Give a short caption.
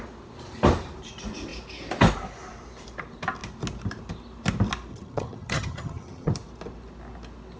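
Irregular clicks and knocks of hard plastic prop-rifle parts being handled and test-fitted by hand.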